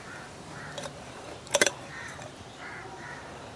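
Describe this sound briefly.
Crows cawing again and again, over the scattered clinks and taps of a steel serving vessel against the food on a banana leaf.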